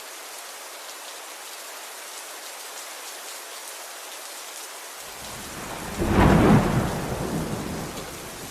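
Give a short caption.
Steady rain falling.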